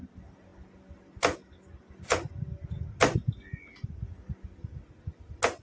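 Sharp single clicks of the hand-operated key switching a Morse signalling lamp on and off: three clicks about a second apart, then a longer pause before a fourth near the end.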